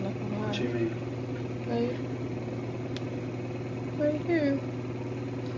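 Soft, indistinct speech in short stretches over a steady low hum.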